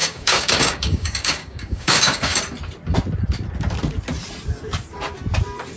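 Irregular knocks, scrapes and rustles of handling, the loudest burst about two seconds in.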